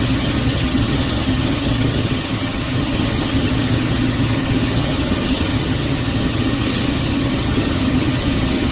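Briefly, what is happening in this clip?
Cobbler's finishing machine running steadily, a hum under a loud rushing whir, as the leather heel of a resoled shoe is pressed to its spinning wheel to set the heel's pitch.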